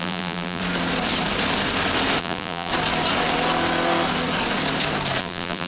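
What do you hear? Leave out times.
BMW 318 iS rally car's engine heard from inside the cabin at full stage pace, revs climbing and falling through the gears over steady road and tyre noise.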